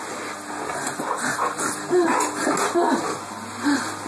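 A Doberman whining in short, high whines in the second half, eager for a treat being held back from him.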